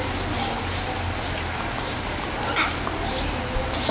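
Sulphur-crested cockatoos giving brief harsh calls, one a little under three seconds in and a shorter one near the end, over a steady high-pitched insect drone.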